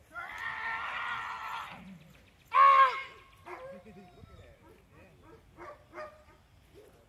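People shouting during protection-dog bite work: a long, loud yell of about a second and a half, then a short, sharp shout about a second later, followed by fainter short calls.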